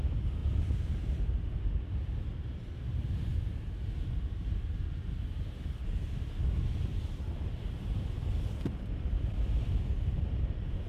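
Heavy wind buffeting the microphone as a fishing boat runs through choppy open sea, a loud, even low rumble with water noise. A single short click about eight and a half seconds in.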